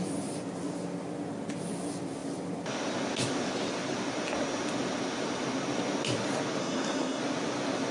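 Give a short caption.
Light plastic taps and clicks of work at a pen-display drawing tablet, a stylus on the screen and shortcut keys.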